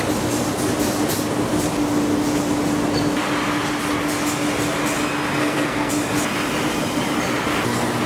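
Steady mechanical noise of tennis-ball factory machinery with a constant hum, which fades out about two-thirds of the way through. The noise changes abruptly a little over three seconds in and again near the end.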